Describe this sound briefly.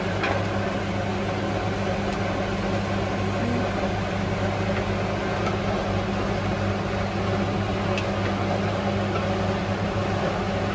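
Steady low hum of a kitchen fan running, with a few sharp clicks and scrapes of the wok and a wooden spatula against a plate as the stir-fry is served.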